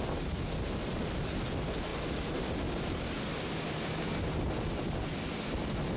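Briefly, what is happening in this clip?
Hurricane-force wind blowing hard across the microphone with wind-driven rain, a steady, deep rushing.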